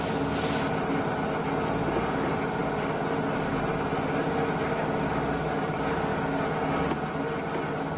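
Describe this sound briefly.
Air compressor running steadily.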